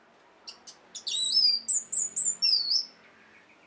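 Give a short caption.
Orange-headed thrush singing.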